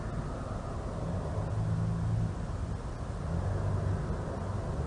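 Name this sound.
engine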